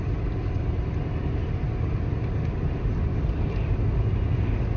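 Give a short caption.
Steady low rumble of road and engine noise inside a car moving at highway speed.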